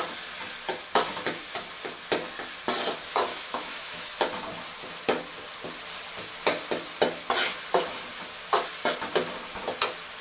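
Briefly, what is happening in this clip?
Steel ladle stirring and scraping onion-tomato masala in an aluminium kadai, clicking repeatedly against the pan, over a steady sizzle of frying in oil.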